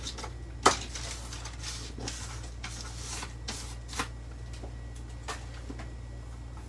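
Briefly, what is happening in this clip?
Paper letter stickers being handled and laid out on a cutting mat.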